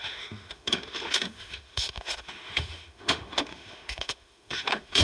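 Pickup truck door being opened and handled: a run of sharp clicks and knocks from the latch and door, with one heavy thump near the end.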